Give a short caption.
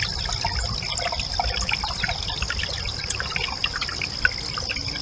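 Brook water trickling over and through a beaver dam of sticks, as a steady noise with small ticks and splashes, under a thin steady high-pitched whine.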